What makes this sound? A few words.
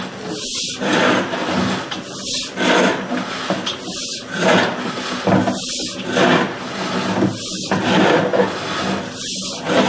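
sewer camera cable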